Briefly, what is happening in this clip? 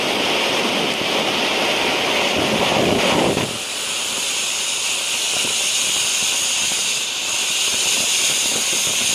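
Low-noise firework fountain ('Fountain of Youth') burning with a steady hiss of spraying sparks and a fine crackle.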